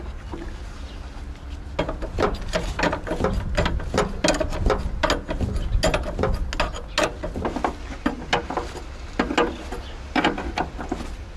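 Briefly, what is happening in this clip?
Radiator mounting bolts being tightened.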